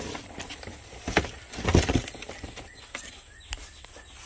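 A few scattered knocks and thuds, the loudest pair about two seconds in, over a low background hum.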